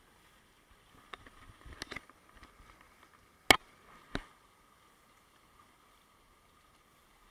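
An action camera being handled and set in position, with several knocks and clicks against it, the loudest a sharp click about three and a half seconds in. Under them a steady faint rush of hot tub jets bubbling.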